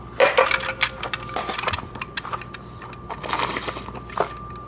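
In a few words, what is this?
wine tasting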